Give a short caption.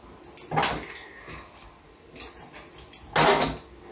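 Metal tongs clinking and scraping against a plate as pieces of food are moved on it: scattered short clinks.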